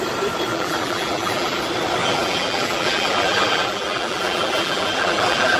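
Jet engine noise from a Boeing C-17 Globemaster III's four turbofans as it taxis: a steady rush with a high whine, slowly getting louder.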